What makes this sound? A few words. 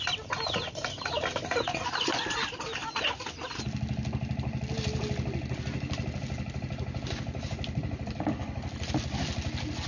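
chicken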